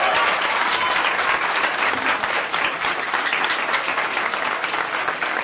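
Crowd applauding: dense clapping from many people that begins to fade near the end.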